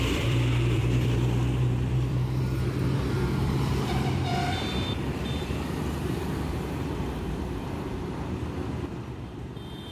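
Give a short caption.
Heavy loaded trucks and other traffic running past on a highway.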